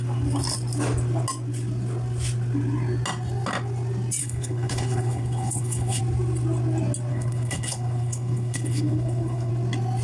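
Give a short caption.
A spatula repeatedly clinks and scrapes against a wok as bihon rice noodle blocks are pressed into simmering broth, over a steady low hum.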